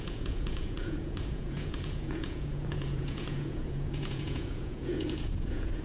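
Airsoft guns firing in short bursts of rapid clicking shots, about seven bursts in a row, with a low steady hum underneath.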